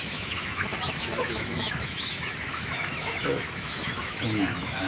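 A large flock of young white broiler chickens clucking and cheeping together, a dense, steady chatter of many short overlapping calls.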